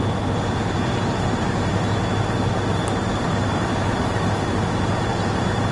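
A steady low engine-like rumble that does not change, with a faint steady high whine above it.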